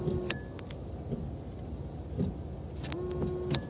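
Car cabin noise while driving, with the windscreen washer pump whining briefly twice, near the start and again about three seconds in, each ending with a click, as washer fluid is sprayed onto the rear window.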